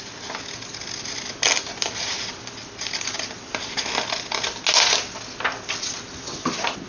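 Scissors snipping through a sheet of A4 paper, with crisp paper rustling in uneven bursts as the sheet is turned; the loudest snip comes about four and a half seconds in.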